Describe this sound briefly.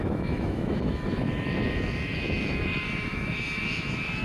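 Radio-controlled model aeroplane flying overhead: its motor and propeller give a whine that rises and falls in pitch as it is throttled and passes by, over a steady rushing noise.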